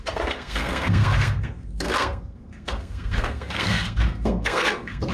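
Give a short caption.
Steel trowel scraping and rubbing through wet cement plaster: mortar scooped off a board and spread across a concrete ceiling in irregular rasping strokes, some short and some longer.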